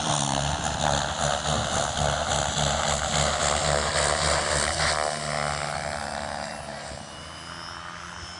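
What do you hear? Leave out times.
Electric SAB Goblin 570 RC helicopter flying 3D aerobatics: rotor blades and motor running with a pitch that rises and falls as it manoeuvres.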